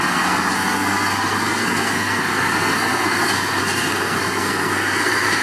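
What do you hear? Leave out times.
Heavy diesel earthmoving machinery running steadily.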